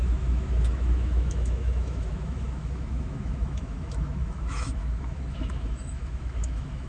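Steady low rumble of a car, heard from inside the cabin, with a few faint clicks and a short rustle about four and a half seconds in as plastic spoons dig at a paper Frosty cup.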